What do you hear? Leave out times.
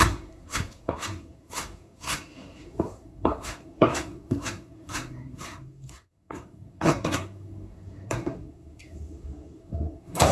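Chef's knife chopping fresh dill on a wooden cutting board.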